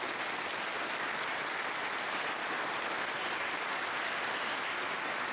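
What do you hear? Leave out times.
Audience applauding: the clapping starts at once, holds steady.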